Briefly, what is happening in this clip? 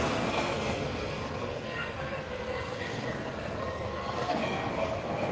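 Long freight train of autorack cars rolling past at close range: a loud, steady rumble and clatter of steel wheels on rail.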